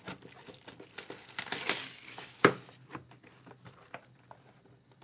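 Plastic wrapping crinkling and tearing as a 2022-23 Upper Deck Clear Cut hockey card box is unwrapped and opened, with one sharp click near the middle, then only soft handling ticks.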